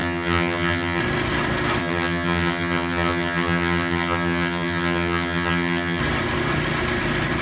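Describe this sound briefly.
Metal lathe running under power, turning a cut of about twenty thousandths on steel bar stock.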